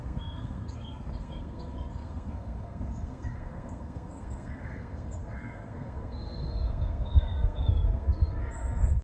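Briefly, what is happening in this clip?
Birds chirping with many short, quick high notes over a steady low rumble of wind on the microphone.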